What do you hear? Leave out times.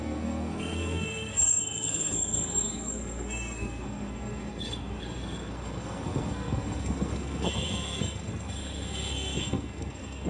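Motor vehicle engine running through city streets.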